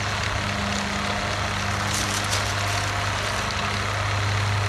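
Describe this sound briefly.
SHURflo 4008 115 V diaphragm pump running with a steady low hum that swells and fades slowly in loudness. It is self-priming, pulling pond water up the empty intake pipe and through the garden hose before any water reaches the hose end.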